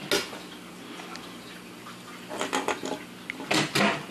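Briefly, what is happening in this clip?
Sticky-hand toy being flung and slapping down on a wooden tabletop.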